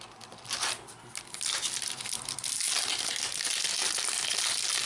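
Plastic wrapper of a Mega Match Attax trading card pack crinkling as it is opened by hand. It starts with a few faint crackles and builds from about one and a half seconds in to continuous loud crinkling.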